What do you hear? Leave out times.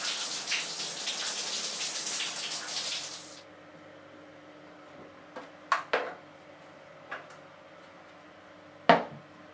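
Shower running.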